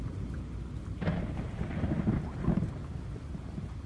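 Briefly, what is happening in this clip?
Rain with a steady low rumble of thunder.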